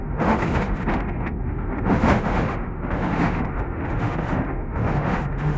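Blue plastic tarpaulin rustling and crinkling in irregular bursts as it is handled and pulled, loudest about two and a half seconds in.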